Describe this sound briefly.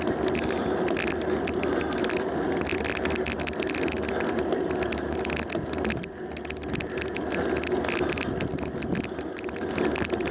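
Bicycle riding along asphalt, heard from a bike-mounted camera: wind rushing over the microphone with tyre noise and many small rattles and clicks.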